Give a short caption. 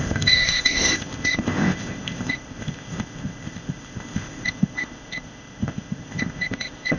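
Metal-detecting pinpointer beeping at one fixed pitch while it is probed through the loose dug soil.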